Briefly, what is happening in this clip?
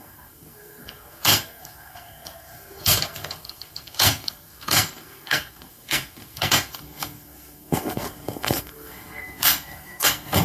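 Plastic screen bezel of an Acer Aspire 5349 laptop being pressed onto the lid, its clips snapping into place in a dozen or so sharp clicks, irregularly spaced.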